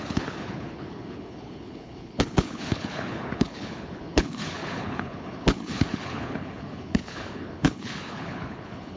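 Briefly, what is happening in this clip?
Aerial firework shells bursting overhead in quick succession: dozens of sharp bangs at uneven intervals, with a steady noisy wash between them.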